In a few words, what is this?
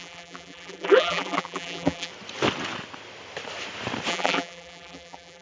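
plastic bag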